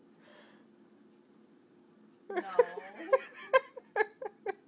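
A woman bursts out laughing about two and a half seconds in: a rising then falling voiced laugh followed by a quick run of short 'ha' pulses.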